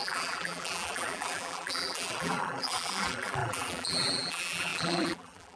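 Table tennis rally: the ball clicks back and forth off bats and table in quick succession, each hit with a short high ping. A voice calls out near the end, and the sound drops away suddenly a little after five seconds in.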